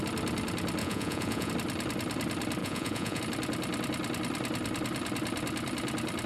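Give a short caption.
Small Mercury outboard motor running steadily at a constant, even speed, pushing the boat along.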